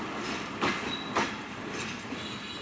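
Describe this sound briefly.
Modhumati Express passenger coaches rolling past close by, their wheels clacking over the rail joints in quick pairs over a steady rumble.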